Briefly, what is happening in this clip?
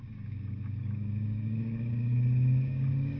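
2001 BMW M5's 4.9-litre V8 through a muffler-delete exhaust with a resonated Tubi X-pipe, accelerating hard through the gears. The engine note climbs in pitch and drops back at each upshift, several times.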